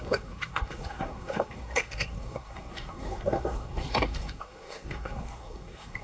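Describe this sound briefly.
Scattered light clicks, taps and rattles of hands handling the plastic tail section and rear fender of a Honda CRF250L dirt bike.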